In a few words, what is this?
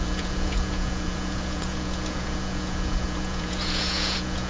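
electrical hum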